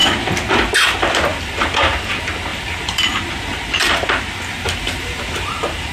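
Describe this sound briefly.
A metal spoon knocking and scraping against a roasting pan of chicken and vegetables.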